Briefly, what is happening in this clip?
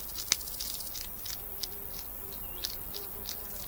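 Baby hedgehogs chewing and crunching hard food: irregular quick clicks and crackles.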